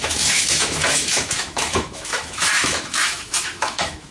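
Inflated size-160 latex modelling balloon squeaking and rubbing under the hands as it is twisted into bubbles, in irregular short bursts.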